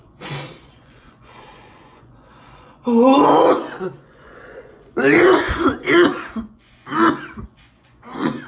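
A man coughing hard several times and clearing his throat after a hit from a cannabis wax disposable vape pen. The first loud cough comes about a third of the way in, then a quick run of coughs, then two weaker ones near the end.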